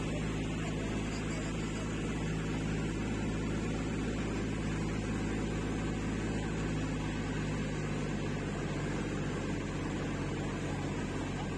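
Motorboat engine running steadily while the boat is under way, with the rush of churned water from its wake.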